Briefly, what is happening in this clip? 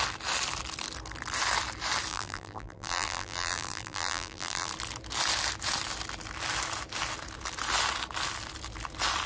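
Mylar foil crinkling inside a painted sponge squishy as it is squeezed and twisted by hand over and over, an uneven run of crackles.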